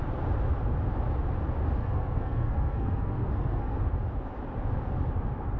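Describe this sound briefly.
A car driving along a paved road: a steady low road and engine rumble.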